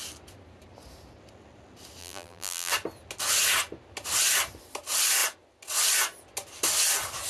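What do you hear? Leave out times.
A small round wooden disc rubbed back and forth on sandpaper laid flat on a board.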